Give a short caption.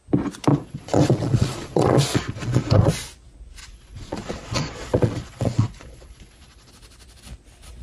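Workpro utility knife cutting and scraping through material in two dense spells of strokes, with sharp clicks and knocks from handling around them.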